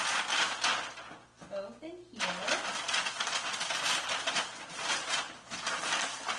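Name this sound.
plastic bag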